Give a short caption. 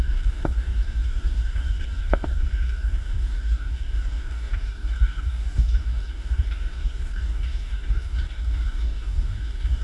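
Low wind rumble on a handheld GoPro's microphone.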